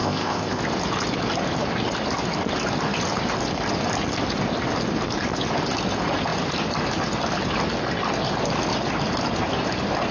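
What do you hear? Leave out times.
A thin stream of tap water running steadily into a ceramic sink basin.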